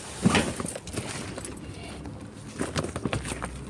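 Plastic bags and loose items rustling and clattering as gloved hands rummage through a bin, with irregular crinkles and clicks, the sharpest about half a second in.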